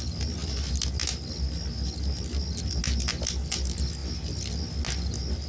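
Wood campfire crackling, with sharp pops scattered through it, over a steady chorus of crickets chirping.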